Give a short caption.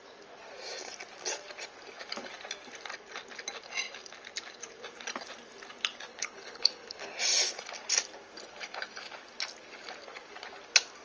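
Close-up eating sounds: someone chewing noodles, with small scattered clicks and taps of chopsticks and a spoon against china bowls.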